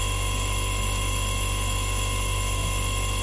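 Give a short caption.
Hermetic refrigerator compressor, used as a quiet airbrush compressor, running with a steady low hum while it pumps air into the tank and the pressure builds.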